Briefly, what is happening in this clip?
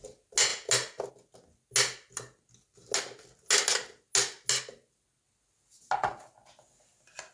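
Metal spoon clinking and scraping against a ceramic bowl and a metal baking tray as seasoned potato and carrot pieces are spooned out and spread.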